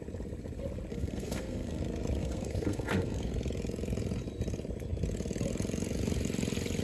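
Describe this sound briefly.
Low steady rumble with a few faint knocks.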